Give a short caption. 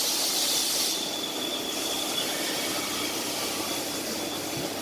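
CNC lathe turning a part under flood coolant: a steady hiss of coolant spray and cutting over a low machine hum.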